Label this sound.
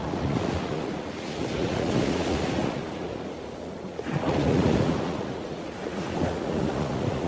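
ocean waves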